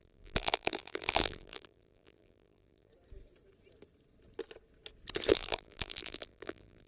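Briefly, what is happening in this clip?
A small bird at a plastic-bottle feeder of black sunflower seeds.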